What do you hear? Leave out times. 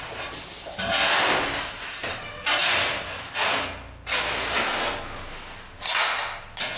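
Wet concrete being mixed by hand on a cement floor.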